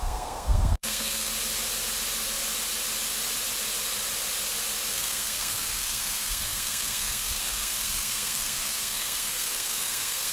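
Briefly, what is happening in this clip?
A steady, even hiss.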